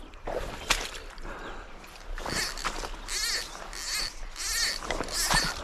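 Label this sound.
footsteps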